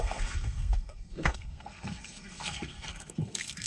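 Water trickling and pouring out of an upended plastic kayak held overhead to drain its hull, with a few short light knocks.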